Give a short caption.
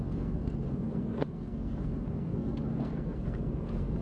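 Sea-Doo Fish Pro personal watercraft's engine running on open sea with wind on the microphone and water rushing.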